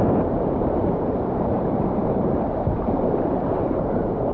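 River rapids rushing as a steady noise, stepping down a little about half a second in.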